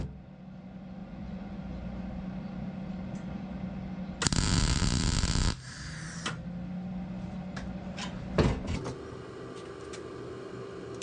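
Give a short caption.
Welder laying short tack welds on 3/16-inch steel.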